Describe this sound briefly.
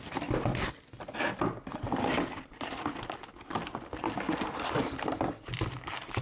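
Crinkling and rustling of plastic wrapping and foil trading-card packs as a card box is unpacked and its packs handled.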